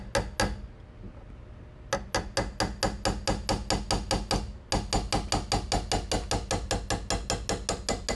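A 2-ounce ball peen hammer tapping steel, driving the rusted-in bottom metal backwards out of a Winchester 1892 receiver after Kroil penetrating oil has soaked in. A few taps, a short pause, then a steady run of about four to five light strikes a second.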